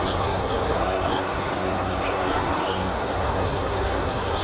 Morasko, Poligonowa Road - forest regularities
when listened to carefully despite the first impression of chaotic sound structure turns out to be rather organized. most birds sing in regular intervals.